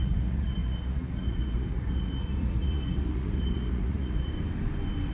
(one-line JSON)
{"title": "Beitou, Taipei - MRT train sounds", "date": "2014-04-17 21:21:00", "description": "Traffic Sound, In the bottom of the track, MRT train sounds\nPlease turn up the volume a little. Binaural recordings, Sony PCM D100+ Soundman OKM II", "latitude": "25.13", "longitude": "121.50", "altitude": "12", "timezone": "Asia/Taipei"}